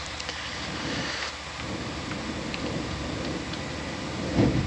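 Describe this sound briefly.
Steady electrical hum and hiss of control-room equipment.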